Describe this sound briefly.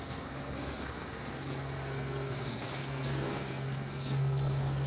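Road roller's diesel engine running steadily at idle, a constant low drone, with a few scattered knocks.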